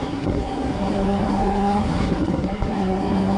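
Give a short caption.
Yamaha FZ1's inline-four engine held at mid-to-high revs while riding, the throttle repeatedly snapped shut and cracked open again, with a bang each time the power comes back in. The rider suspects the bang is a by-product of the fuel injection cutting the injectors completely on closed throttle.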